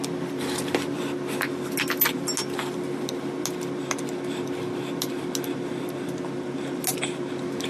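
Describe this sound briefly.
Irregular small metallic clicks and clinks of needle-nose pliers and steel cylinder studs against the piston and engine casing of a Honda Benly 110 scooter engine.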